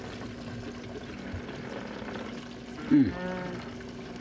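Steady sloshing of river water against the yacht's hull. About three seconds in comes a short, loud pitched sound whose pitch dips and then rises.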